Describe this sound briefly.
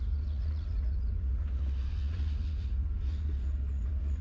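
Pickup truck engine idling, a steady low rumble, with light rustling and a few clicks as fishing gear is handled beside the truck.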